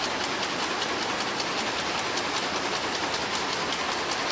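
Chewing gum making machine running, its mechanism clattering in a fast even rhythm of about four or five clacks a second over steady machine noise.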